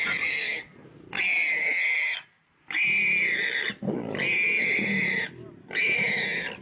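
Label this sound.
warthog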